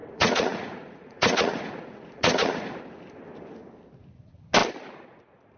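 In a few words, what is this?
gunshot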